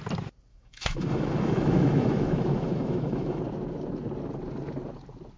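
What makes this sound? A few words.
water balloon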